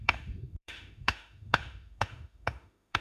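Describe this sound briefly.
Wooden stake being pounded upright into the ground.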